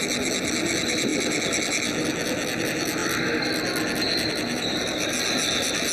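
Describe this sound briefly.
Metal chakpu sand funnel being rasped along its ridged shaft with a metal rod: a fast, even, continuous scraping whose vibration trickles a fine line of coloured sand from the tip.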